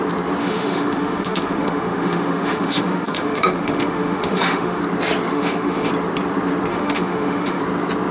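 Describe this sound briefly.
Crab shells being cracked and picked apart by hand over a plate, with scattered small cracks, clicks and occasional clinks against the dishes, a few sharper ones standing out. Under it runs a steady low hum.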